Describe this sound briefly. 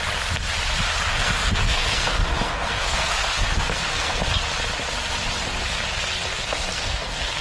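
Pieces of armored catfish deep-frying in hot oil in a wok, sizzling steadily throughout, with a few brief knocks.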